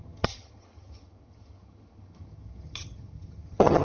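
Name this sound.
tapping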